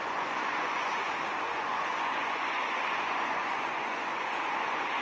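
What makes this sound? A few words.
jet engine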